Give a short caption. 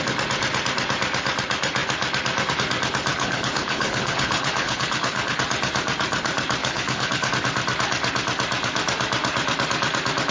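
Lanz Bulldog tractor's single-cylinder hot-bulb two-stroke engine running with a rapid, even beat of firing strokes while pulling a plough.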